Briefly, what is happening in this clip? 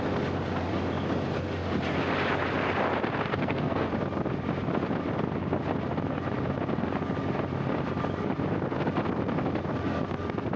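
Boat engine running steadily, with wind on the microphone.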